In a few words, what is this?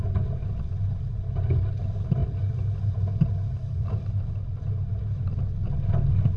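sailboat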